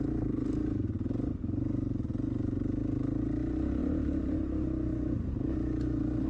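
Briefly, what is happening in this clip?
Dirt bike engine running while riding a trail, its revs rising and falling with the throttle.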